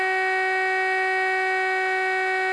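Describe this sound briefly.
Miniature 3D-printed Federal Signal STL-10 siren, driven by a small 130-size DC motor, sounding its steady alert tone.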